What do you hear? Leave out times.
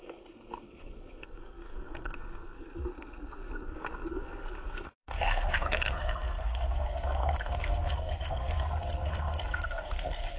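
Underwater noise of water moving and gurgling around a camera held by a snorkeler: a deep rumble with splashy, bubbling sounds.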